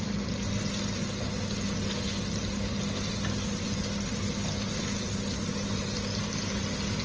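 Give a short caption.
Chicken thighs frying in a little vegetable oil in a non-stick pan, a steady sizzle with a constant low hum underneath.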